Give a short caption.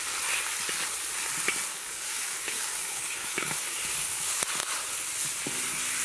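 Pieces of snake sizzling as they fry in a large steel wok, a steady hiss with small pops and crackles.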